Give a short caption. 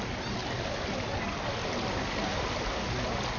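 Steady outdoor rushing noise of wind buffeting the microphone over water lapping in a shallow lagoon, with faint voices of people wading underneath.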